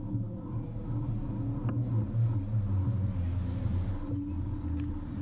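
Steady low rumble of city road traffic around a moving bicycle, with cars passing at an intersection.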